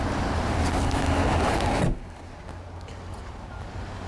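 Power liftgate of a Mercedes-Benz GLK 350 lowering on its motor. A steady rushing noise covers the first two seconds and cuts off suddenly, leaving a quieter background.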